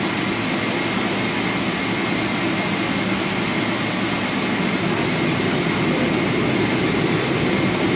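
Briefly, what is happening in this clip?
Boeing 777-300ER's GE90 turbofan heard from inside the cabin: a steady hum.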